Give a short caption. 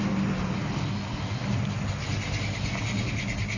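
Engine of a classic Dodge Charger muscle car running steadily as the car drives past and pulls away.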